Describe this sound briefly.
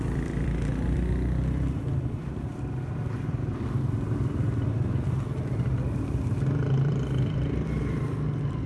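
A water pump motor running steadily with an even hum, while water gushes from a pipe and splashes onto dirt and concrete.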